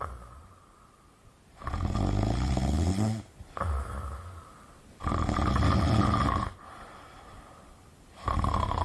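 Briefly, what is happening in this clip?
A person snoring in their sleep.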